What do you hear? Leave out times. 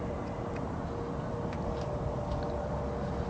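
A steady low mechanical drone, unchanging, with a constant thin hum over it and a few faint light clicks.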